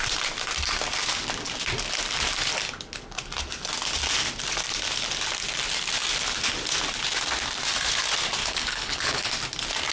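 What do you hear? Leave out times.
Clear plastic wrap and small plastic bags of diamond-painting drills crinkling as a taped bundle is unwrapped by hand and the bags are handled.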